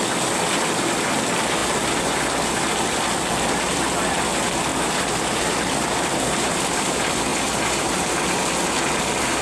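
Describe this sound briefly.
Heavy tropical downpour: a steady, loud hiss of rain striking the wet street and a parked car, with water pouring off a roof edge.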